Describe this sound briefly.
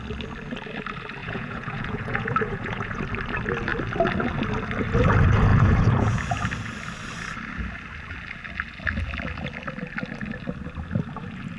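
Scuba diver breathing through a regulator underwater.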